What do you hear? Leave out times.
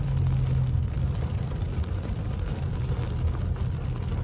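Heavy rain pattering on a car's roof and windshield, heard from inside the cabin over the steady low hum of the car driving on the wet road.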